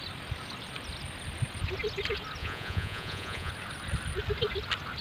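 Animal calls from the marsh in short runs of three or four quick notes, twice, about two seconds in and again about four and a half seconds in, over a low rumble.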